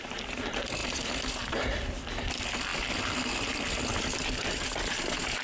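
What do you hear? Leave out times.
Santa Cruz Megatower enduro mountain bike rolling fast down a dirt and gravel singletrack: knobby tyres crunching over the trail with a steady low rumble, and the chain and frame rattling and clicking over bumps.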